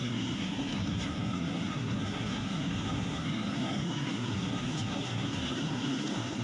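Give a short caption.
Bharat combine harvester running steadily while it cuts rice paddy: diesel engine plus threshing machinery.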